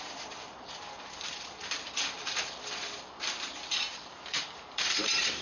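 Dry broomcorn straw rustling and swishing as bundles are handled and sorted for broom-making. It comes in irregular bursts, the loudest a little after four and a half seconds in.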